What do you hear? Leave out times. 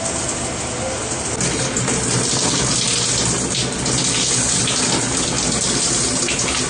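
Shower spray running and splashing onto a person's head and body, with irregular splashes.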